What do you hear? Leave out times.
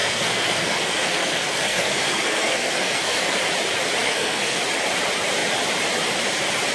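Heavy rain pouring down in a torrential downpour, a dense, steady rush.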